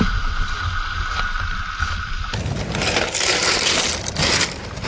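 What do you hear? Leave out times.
Footsteps crunching on beach pebbles, with wind rumbling on the microphone.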